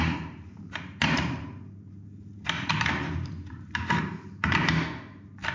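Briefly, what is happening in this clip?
Spanner on the compression nut and olive of a small water heater's copper feed pipe, tightening it: a run of short knocks and taps, irregular and close together.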